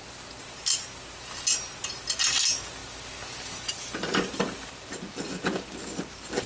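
Metal clinks and rattles as lawn mower blades are handled and fitted onto the blade holder under the deck by hand: a few sharp clicks early, then a run of softer, duller knocks and rubs from about three and a half seconds in.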